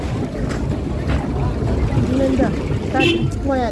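Outdoor market ambience with a steady low rumble of wind on the microphone, and people's voices talking in the second half.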